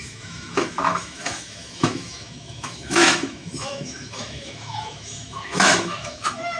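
Kitchen knife chopping on a cutting board: irregular light taps, with two loud, sharp knocks about three and five and a half seconds in.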